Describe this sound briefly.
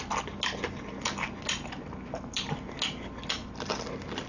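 A person biting and chewing extra-crispy fried chicken.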